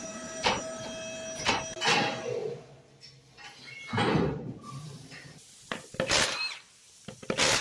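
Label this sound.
impact wrench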